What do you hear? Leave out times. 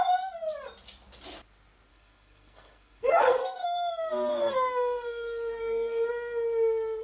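A dog howling over and over at being left alone.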